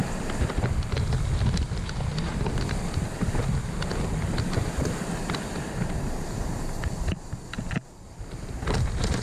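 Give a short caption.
Wind buffeting a helmet-mounted camera's microphone during a fast mountain bike descent, with the rattle and knocks of a full-suspension mountain bike running over rough dirt singletrack.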